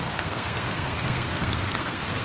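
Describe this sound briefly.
Steady hiss of falling rain mixed with the sharp, scattered crackles and pops of a log fire burning in a fireplace.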